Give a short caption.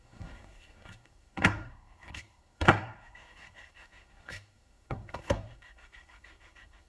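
Espresso tamper pressing ground coffee into a portafilter fitted with a dosing funnel: a series of irregular knocks and clinks.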